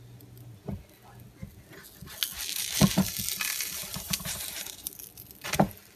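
A silicone spatula working under a pancake in a nonstick frying pan and flipping it: a few sharp taps of the spatula against the pan, and a hissing stretch of scraping and sizzling in the middle, ending in a knock about five and a half seconds in.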